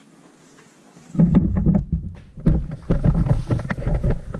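Handling noise on the camera's microphone as the camera is picked up and moved: a burst of rumbling bumps and rubbing that starts suddenly about a second in and carries on.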